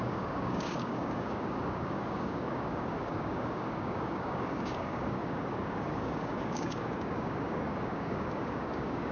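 Steady, loud rushing roar of river water pouring over a low-head dam.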